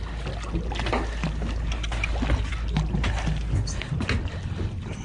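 Hooked bluefish splashing at the surface beside a boat, with short splashy clicks over a steady low rumble that drops away about four seconds in.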